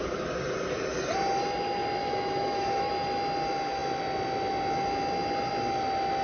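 Electric-driven hydraulic pump of a 1/16 Double E Volvo EC160E RC excavator converted to hydraulics, whining. The whine drops away at the start, then spins back up about a second in and holds steady while the excavator slews round.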